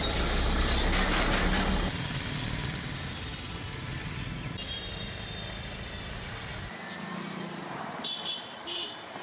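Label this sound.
road traffic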